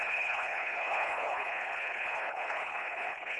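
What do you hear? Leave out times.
Steady, loud rushing noise of skiing downhill, wind over a helmet-mounted action camera's microphone and skis sliding on packed snow, with a few faint clicks.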